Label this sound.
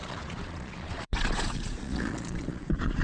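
wind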